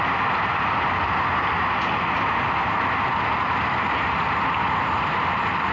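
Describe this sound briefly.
Dense, steady wash of noise from a live mix of tape loops and an outdoor microphone's street sound, with a traffic-like rush.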